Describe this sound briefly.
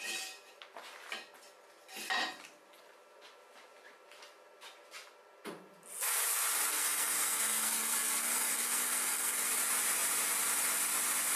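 A few clicks and one sharp knock from handling the clamped steel beam.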